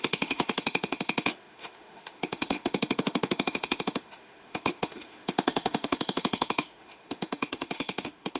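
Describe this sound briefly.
Metal-working noise from a pressed-steel toy truck bed being straightened.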